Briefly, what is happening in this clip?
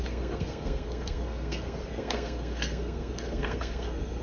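Tarot cards being handled: scattered soft clicks and taps as a card is drawn from the deck and laid on the table.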